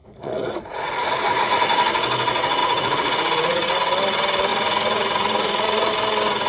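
Hand-cranked grinding wheel spinning with a narrow plough plane iron held against it, a steady grinding noise as the iron is sharpened. It starts about half a second in and stops abruptly at the end.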